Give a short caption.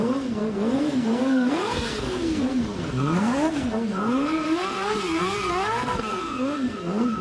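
Stunt motorcycle's engine revved hard up and down over and over.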